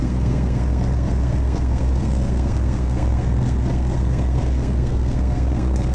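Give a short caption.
Yanmar 3HM three-cylinder inboard marine diesel running steadily under way at about 10–11 knots, a loud, unchanging low drone heard from inside the boat's wheelhouse.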